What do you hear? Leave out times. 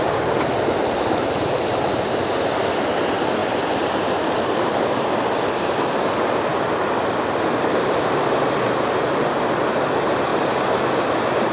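Steady rush of flowing floodwater, an even noise that holds at one level throughout.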